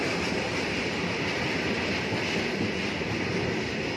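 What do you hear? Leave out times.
Freight train wagons running past close by, a loud, dense rail noise.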